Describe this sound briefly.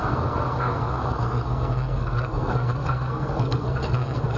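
Solowheel self-balancing electric unicycle riding: its hub motor whines, the pitch gliding up and down as it speeds up and slows, over a steady low hum and rolling noise, with scattered clicks.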